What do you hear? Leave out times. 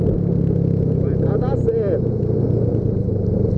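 Yamaha Factor 150's single-cylinder engine running steadily under way, with wind and road noise.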